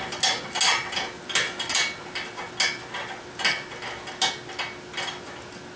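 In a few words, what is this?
socket tool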